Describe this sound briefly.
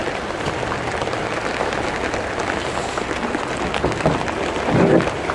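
Steady rain falling, an even hiss of drops.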